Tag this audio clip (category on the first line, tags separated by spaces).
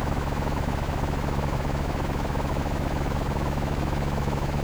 Sound effects > Vehicles
rotor helicopter engine blades chopper motor